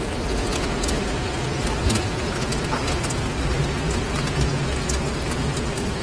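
Rain falling steadily onto a flooded paved surface, drops pattering and splashing into standing water with many scattered sharp ticks, over a steady low rumble.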